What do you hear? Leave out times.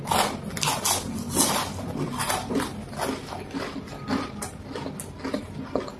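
Two people biting and chewing chocolate bars close to the microphone.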